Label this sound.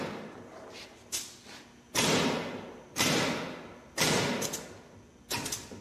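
nail gun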